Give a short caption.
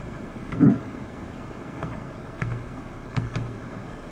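Typing on a computer keyboard: a dozen or so separate keystrokes at an uneven, hunt-and-peck pace.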